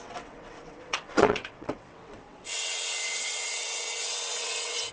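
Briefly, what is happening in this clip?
Hand saw cutting a laminate kitchen worktop in quick back-and-forth strokes, after light pencil scratching while the cut line is marked.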